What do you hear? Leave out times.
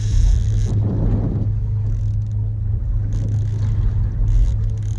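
Boat's outboard motor running at idle with a steady low hum, and irregular rushes of noise over it.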